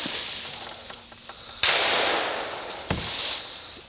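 Rustling and crunching in dry leaf litter and plastic rubbish as someone moves through it, with a sudden loud rustle about two seconds in that fades away and a low thump about a second later.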